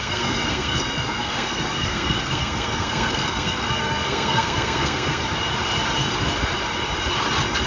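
Loaded ore wagons rolling past at close range: a steady rumble of steel wheels on rail, with a thin steady high tone over it.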